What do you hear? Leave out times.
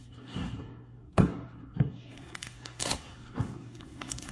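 A few soft clicks of cards being handled.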